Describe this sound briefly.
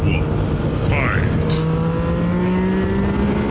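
Motorcycle engine heard from the bike while riding.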